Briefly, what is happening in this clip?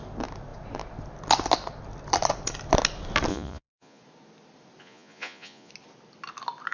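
Close-up biting and chewing of hard frozen chocolate sweets: sharp cracks and crunches as pieces snap between the teeth, coming in irregular clusters.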